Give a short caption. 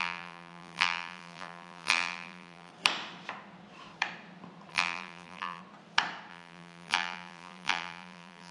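Chef's knife slicing a root into rounds on a wooden cutting board.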